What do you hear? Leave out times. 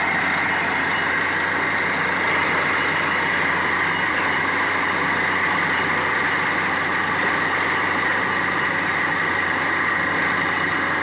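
Truck-mounted borewell drilling rig running loud and steady as it drills, its machinery droning evenly with no change.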